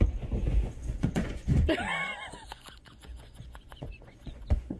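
A domestic cat gives one short, wavering meow-like call about two seconds in. Soft thumps and rustling come before it.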